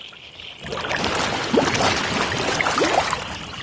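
Water sloshing and gurgling, starting about a second in and fading near the end.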